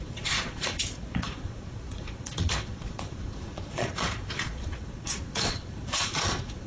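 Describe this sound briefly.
Tarot cards being shuffled in the hands and laid on a cloth-covered table.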